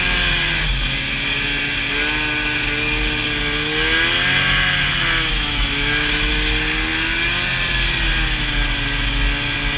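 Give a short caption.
Old Ski-Doo snowmobile engine running under a working throttle.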